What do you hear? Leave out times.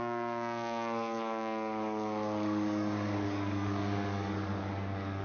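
A De Havilland DHC-2 Turbo Beaver floatplane's PT6A turboprop engine and propeller flying past overhead.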